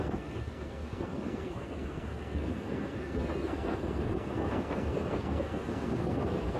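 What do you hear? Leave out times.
Wind buffeting the microphone on a moving Honda Activa scooter, with the scooter's engine and tyres running steadily underneath.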